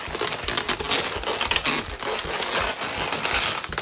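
Inflated 260Q chrome latex balloons being pinched and twisted together by hand: latex rubbing on latex in a dense, irregular run of creaks and scrapes.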